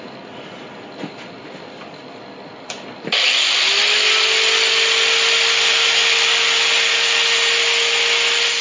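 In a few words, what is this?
angle grinder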